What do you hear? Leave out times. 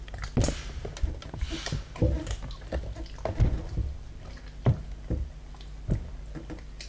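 Pudding water slime being squished and worked, giving irregular wet squelches and sticky clicks.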